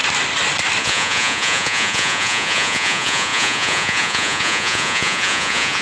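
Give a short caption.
Shuttle power looms running, a continuous fast rhythmic clatter of the shuttle being picked and the reed beating up the weft.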